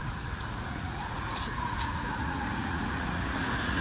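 Road traffic: a steady rumble of motor vehicles, growing gradually louder toward the end as a vehicle approaches.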